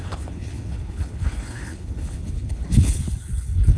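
Soft crunching of wet snow being packed by hand into a snowman mound, a little busier near the end, over a low rumble on the microphone.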